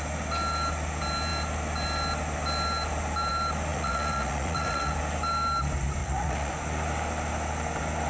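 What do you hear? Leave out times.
Komatsu D31EX crawler dozer backing up.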